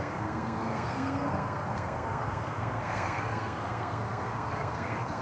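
Outdoor woodland ambience: a steady background hiss with a few faint, distant bird calls.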